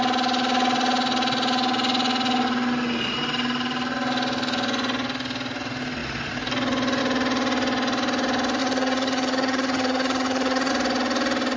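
Benchtop micro mill's spindle running and milling a dovetail in a metal block, a steady machine whine with a constant tone. The pitch pattern shifts and the sound drops a little from about three and a half to six and a half seconds in, then the steady cutting sound returns.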